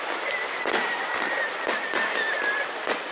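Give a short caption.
Fireworks display: aerial shells bursting overhead in a steady run of sharp bangs at irregular intervals, some in quick succession.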